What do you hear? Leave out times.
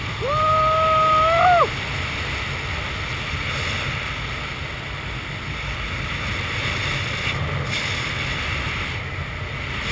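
Wind rushing steadily over the camera microphone as a speed wing glides down fast in flight.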